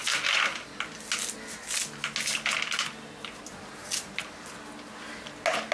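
Kitchen scissors snipping through the stems of a tied bundle of fresh fenugreek: a quick run of short, crunchy snips, then a pause and two louder snips near the end.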